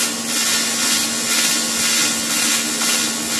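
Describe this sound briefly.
Electric arc welding.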